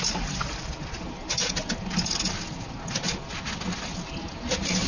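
Chopped taro stems dropped by the handful into an aluminium pressure cooker: irregular soft rustles and light knocks, about five in a row.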